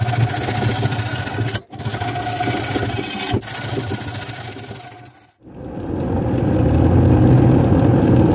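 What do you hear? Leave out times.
Sandpaper rubbing by hand on the steel of a rusty cleaver.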